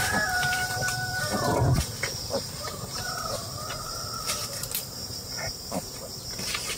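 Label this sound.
rooster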